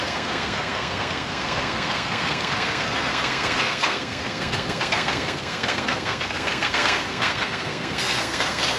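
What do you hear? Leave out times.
Rain and tyres running on a wet, muddy dirt road, heard from a camera mounted low on the side of a Toyota Land Cruiser, with wind buffeting the microphone.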